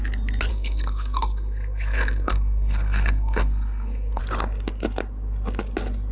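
Baked clay pot being bitten and chewed close to a lapel microphone: a run of sharp, irregular crunches and cracks as the terracotta breaks between the teeth, with the loudest cracks about a third of the way in and near the end.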